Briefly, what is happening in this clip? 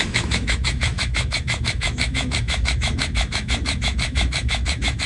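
Motorised flopping-fish cat toy running.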